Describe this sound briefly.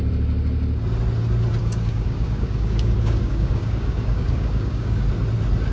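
Bus engine running steadily, heard from inside the passenger cabin, with a few light rattles.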